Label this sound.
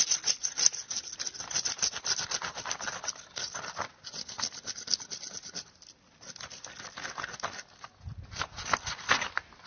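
fish scaling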